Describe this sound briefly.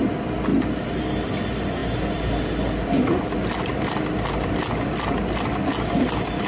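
Wire brush tufting machine running, its punch driving tufts of steel wire into a wooden brush block with a fast, steady mechanical clatter.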